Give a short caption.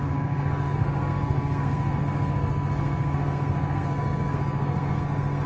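Electrolux LTA15 Turbo Acqua Jet top-loading washer with a direct-drive motor, spinning its basket at high speed in the final 1000 RPM spin. It makes a steady, unchanging hum: a strong low drone with a higher steady whine on top.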